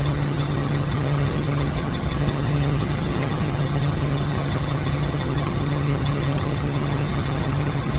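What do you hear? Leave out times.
Steady low drone of a large vehicle engine running close by, under the sound of cars passing slowly.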